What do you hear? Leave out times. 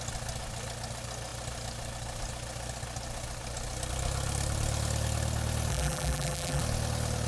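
Airplane engine running with a steady low hum.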